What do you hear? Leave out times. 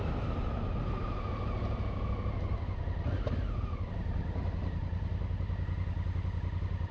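Honda Africa Twin's parallel-twin engine running under way on a dirt road.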